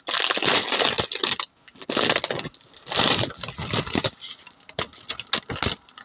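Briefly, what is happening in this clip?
Clear plastic sticker bag crinkling and rustling in the hands in irregular bursts as it is pulled open.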